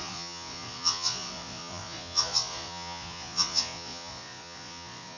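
Computer button clicks, four pairs about a second and a quarter apart, each pair a quick press and release, advancing the bullet points of a presentation slide. A faint steady hiss lies underneath.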